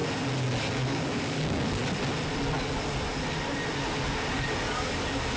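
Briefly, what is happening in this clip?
Rhaetian Railway Bernina Express train running, heard from inside a carriage at an open window: a steady, loud rolling noise of wheels on the track.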